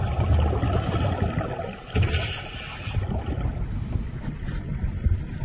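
Muffled rumbling and rushing of churned water on an underwater microphone, with a sudden louder surge about two seconds in.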